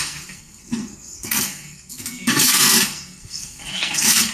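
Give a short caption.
Stainless steel dog bowl clanking and scraping as a small terrier eats from it and shoves it across the tiled floor against a cabinet.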